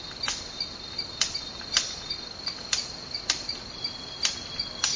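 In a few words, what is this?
bird-of-paradise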